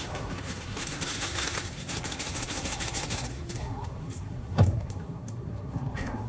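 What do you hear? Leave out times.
A train passing over rail joints.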